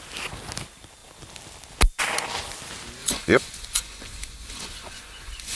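One shotgun shot about one and a half seconds in, sharp and loud with a short ring-out, followed by two fainter sharp cracks a second or two later.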